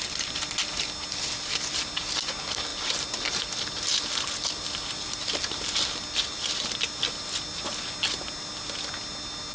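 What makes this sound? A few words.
wheelchair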